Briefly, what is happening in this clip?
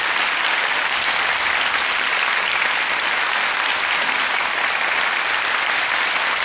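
Concert audience applauding.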